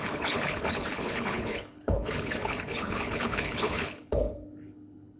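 Hand-cranked rotary hand blender churning cooked dal and tomatoes in an aluminium pressure cooker, a wet, sloshing churn as the beaters mash them smooth. It breaks off briefly about one and a half seconds in and stops about four seconds in, leaving near silence.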